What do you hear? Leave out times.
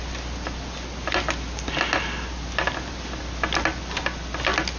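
Horror Reacher grabbing puppet being worked by hand.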